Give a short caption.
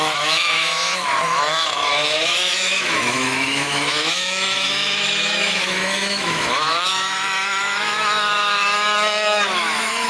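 Two radio-controlled race trucks running laps on a dirt oval, their motors' buzzing pitch rising and falling over and over as they speed up on the straights and ease off for the turns, the two overlapping.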